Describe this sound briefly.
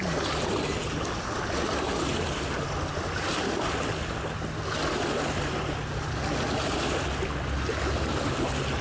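Small waves lapping and splashing at the shoreline in surging swells, with wind rumbling on the microphone and a low steady hum underneath.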